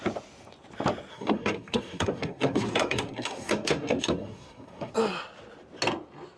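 Fan cowl latches on an Airbus A320's CFM56-5B engine being released and the cowl handled: a quick run of clicks and knocks for a few seconds, then a few scattered knocks near the end.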